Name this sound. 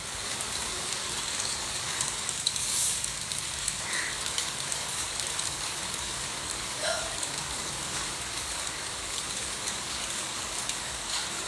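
rain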